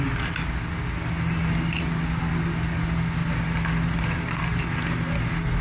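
A handful of light clicks and clinks as metal long-nose pliers pick up small bolts and tap against a plastic cup, over a steady low hum.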